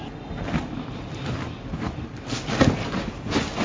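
Hands pressing, squeezing and gathering crumbly egg-and-flour wonton dough on a silicone pastry mat: irregular soft scraping and crumbling strokes, the loudest about three seconds in. The dough is still dry and crumbly, in the first stage of kneading.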